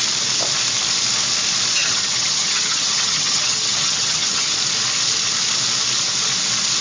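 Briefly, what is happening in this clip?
Water filling the tub of a Whirlpool-built direct drive top-load washer in the rinse fill: a steady rushing hiss of the fill stream pouring onto the wet load.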